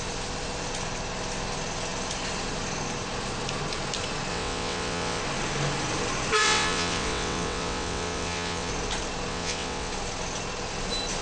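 Steady background rumble with one short vehicle horn toot about six seconds in.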